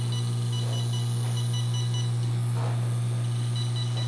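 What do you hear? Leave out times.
Nordlys FRAX 1940 fractional laser firing as its roller-tip handpiece is passed over the skin.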